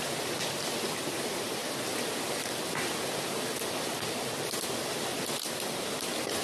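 Steady outdoor rushing noise with scattered dry snaps and clicks as dry branches, bamboo and a plastic tarp are handled, about four of them, the sharpest crack near the end.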